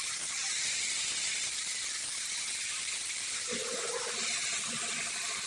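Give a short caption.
Gravity-feed air spray gun hissing steadily as it sprays paint onto a car body.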